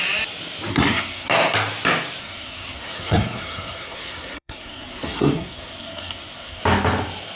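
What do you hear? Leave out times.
Scattered knocks and clicks of containers and utensils being handled.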